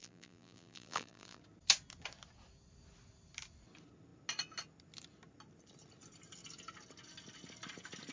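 Sharp clicks and knocks as a Click2Cook portable butane stove is lit by its igniter knob and a metal camping pot is set on the burner. About five and a half seconds in, water is poured from a plastic bottle into the pot, a steady pouring and filling sound that lasts until near the end.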